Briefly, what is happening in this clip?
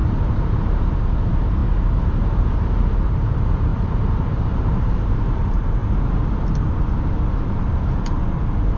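Steady in-cabin noise of an Opel Omega B 2.2 DTi cruising at motorway speed: low road and tyre rumble with a steady engine drone from the four-cylinder turbodiesel.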